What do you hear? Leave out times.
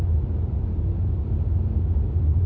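Steady low rumble of road noise inside a moving car's cabin, driving through a road tunnel behind traffic.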